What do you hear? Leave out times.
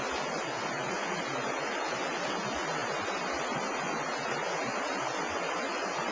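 Stream water rushing, a steady even hiss of flowing water.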